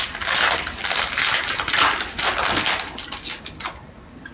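Hockey trading cards and pack wrappers being handled: a quick, irregular run of clicks and rustles that dies away about four seconds in.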